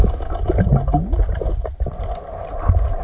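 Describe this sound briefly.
Muffled underwater sound of a swimmer moving through water: gurgling and sloshing with irregular low knocks and bumps against the camera, under a steady hum.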